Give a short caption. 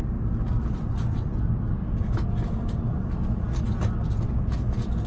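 Steady low rumble inside an E7 series Shinkansen car standing at a platform, with faint scattered clicks over it.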